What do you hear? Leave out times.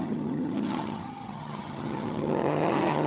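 ATV engine revving hard in the mud, its pitch climbing and falling in repeated bursts.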